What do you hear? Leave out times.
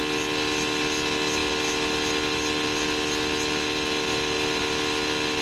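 Steady machine hum with several even, unchanging tones, as from an electric motor-driven unit running continuously.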